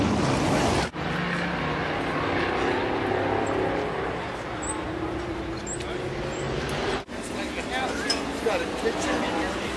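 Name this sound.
race car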